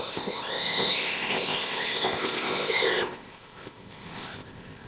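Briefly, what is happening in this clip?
Brushless electric motors of Losi LMT radio-controlled monster trucks whining, rising and falling in pitch as the trucks accelerate and slow.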